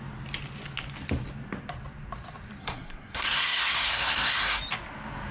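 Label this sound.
cordless drill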